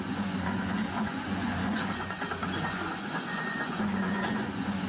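A heavy engine idling steadily, a low rumbling hum.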